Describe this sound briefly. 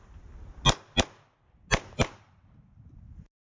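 Handgun shots fired in quick strings.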